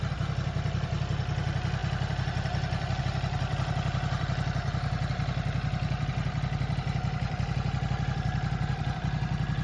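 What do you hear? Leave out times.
Ducati Multistrada 950's 937 cc Testastretta L-twin engine idling steadily.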